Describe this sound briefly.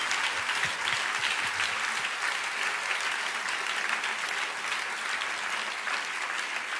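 Audience applauding steadily.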